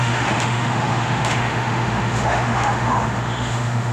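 A few light clicks of small camping gear being handled over a steady low hum, with a dog barking faintly a couple of times around the middle.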